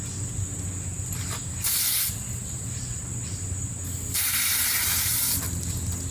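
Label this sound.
hose nozzle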